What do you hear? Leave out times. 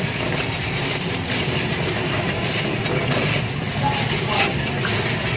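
Tap water running in a low trickle into a stainless steel sink, pattering on the steel while ink-soaked printer ink absorber pads are rinsed and squeezed by gloved hands.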